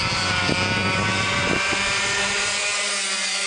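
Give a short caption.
Go-kart engines racing around the track, their engine note rising and falling as the karts speed up, brake and pass.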